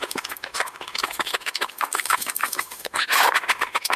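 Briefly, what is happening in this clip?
Close-miked wet chewing and lip smacking of a person eating curry with rice and meat by hand: a dense, continuous run of sticky clicks and smacks, with fingers squelching through curried rice.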